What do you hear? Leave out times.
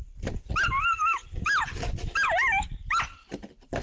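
Rough collie barking and whining in high, wavering yelps that come in quick runs, while a plastic snow shovel scrapes and pushes through snow underneath.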